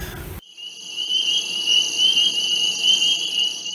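Steady, high-pitched trilling at several pitches at once, like an insect chorus. It starts abruptly about half a second in, after a moment of room noise.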